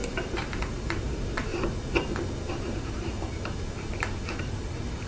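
Scattered light clicks and taps at irregular intervals as a hook tool works the rubber inlet hose onto the compressor housing of a Blouch Dominator turbocharger, with a slightly sharper click near the end.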